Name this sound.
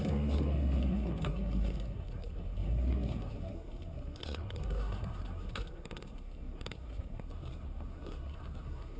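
4x4 vehicle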